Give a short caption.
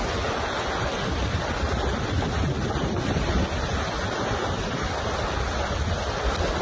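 Mountain river rapids rushing over rocks, a loud steady roar of whitewater.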